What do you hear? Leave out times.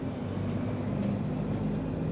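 Diesel engine of a tandem-axle dump truck running steadily as it tailgates gravel out of its raised bed.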